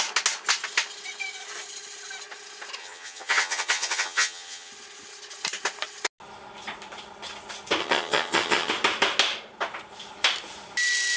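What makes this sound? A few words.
drill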